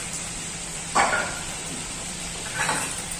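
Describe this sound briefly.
Potatoes and spices frying in an oiled pan on a gas stove, sizzling steadily, with about five short clinks of a spoon and steel containers.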